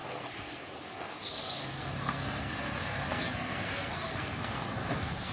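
A motor vehicle engine running, a steady low hum that grows louder after about a second and a half.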